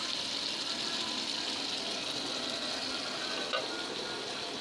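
Ground-beef hamburger patties, onions and red pepper frying in a pan, a steady sizzle. About three and a half seconds in there is one sharp clink as the pan's lid is handled.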